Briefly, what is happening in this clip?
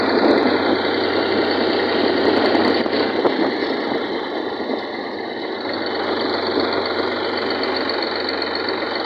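Sonalika tractor's diesel engine running steadily under way, a dense, even clatter heard from the driver's seat.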